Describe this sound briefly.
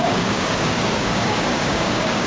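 Storm wind.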